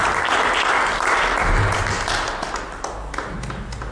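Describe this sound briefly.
Audience applauding.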